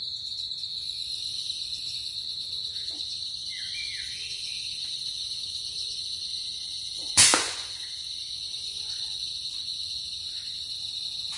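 Steady high-pitched insect chorus, with one sharp, loud crack about seven seconds in that dies away quickly.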